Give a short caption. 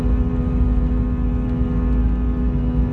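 Airbus A320's IAE V2500 turbofans at takeoff power, heard from inside the cabin during the takeoff roll: a steady engine drone with several held tones over a heavy low rumble.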